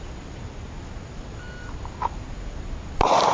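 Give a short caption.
Three 9mm pistol shots with Winchester steel-cased 115-grain ammunition.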